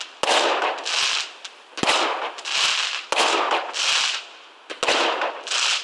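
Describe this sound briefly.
Fireworks display.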